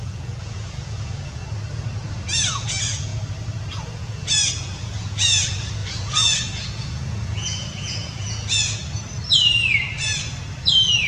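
Newborn kittens mewing: a run of short, high-pitched cries from about two and a half seconds in, ending in two longer cries that fall in pitch, over a steady low hum.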